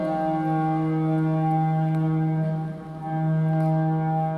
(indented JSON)
{
  "title": "Strada Izvor, București, Romania - exhibtion in the center for contemporary art",
  "date": "2017-09-26 16:48:00",
  "description": "Ambience inside the exhibition with Gary Hills and Popilotti Rist pieces",
  "latitude": "44.43",
  "longitude": "26.09",
  "altitude": "83",
  "timezone": "Europe/Bucharest"
}